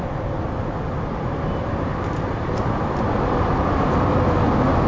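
Steady outdoor street ambience: a low, even rumble of background noise that grows a little louder toward the end.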